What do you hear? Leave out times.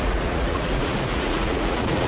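Small sea waves breaking and washing over a pebble and rock shoreline, a continuous rushing surf sound that swells and eases as each wave comes in.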